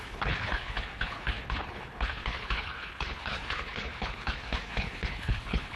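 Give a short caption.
Fireworks display firing in rapid succession.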